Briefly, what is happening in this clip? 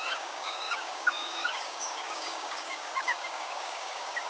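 A flock of water birds calling: a steady stream of short calls.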